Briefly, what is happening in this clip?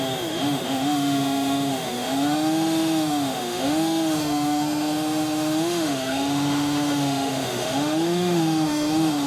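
Petrol two-stroke chainsaw running at high revs as it carves into an upright log.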